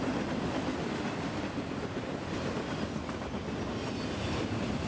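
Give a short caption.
Freight cars rolling past close by.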